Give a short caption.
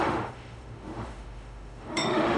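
A vinegar-dampened cloth is rubbed around the rims of glass mason jars in repeated short swipes, wiping them clean before the lids go on. Several sharp glass clinks and knocks come in between the swipes as the jars are handled.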